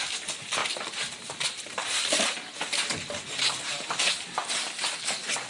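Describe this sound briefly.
Shuffling footsteps and irregular small knocks and rustles as a tall cabinet is carried upright by hand.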